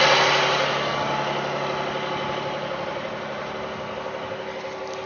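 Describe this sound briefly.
John Deere tractor's engine running.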